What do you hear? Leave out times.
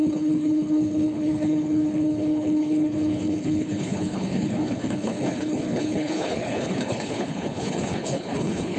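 Two trains running side by side at speed: a suburban EMU local and an Intercity Express, their wheels rumbling and clacking over rail joints, heard at close range from the EMU's open doorway.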